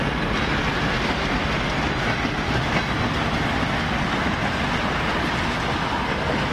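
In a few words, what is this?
train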